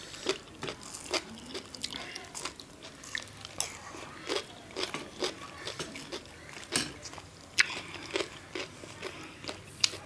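People eating close to the microphone: biting and chewing food, including ring-shaped fried sel roti, with many short irregular clicks.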